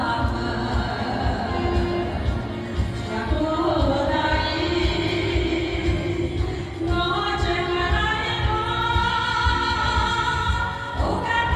土坂集會所, Daren Township - before a traditional tribal wedding
A dance before a traditional tribal wedding, Paiwan people, Many people participate in dancing
Taitung County, Daren Township, 東68鄉道70號, April 2018